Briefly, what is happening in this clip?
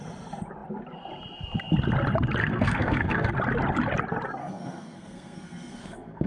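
Scuba diver breathing through a regulator underwater.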